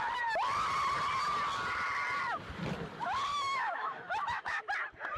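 Several riders screaming on a raft water slide, in long high held screams that rise and fall. Water splashes and rushes around the raft, with sharp splashes in the last second or two as it runs out into the pool.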